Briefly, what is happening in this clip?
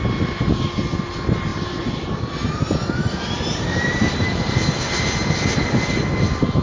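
Boeing MQ-25 Stingray's jet engine whining on the deck. Its pitch falls.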